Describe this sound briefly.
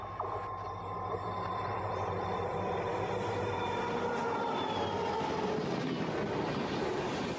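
An Indian Railways WDP4D diesel locomotive approaches and passes at speed with an express train, sounding a long horn whose pitch falls as it goes by.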